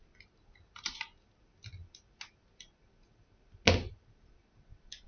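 Scattered small clicks and taps of hands and tools handling an opened iPhone 7 during a battery replacement, with the loudest knock about three and a half seconds in.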